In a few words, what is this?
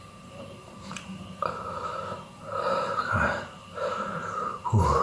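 breathing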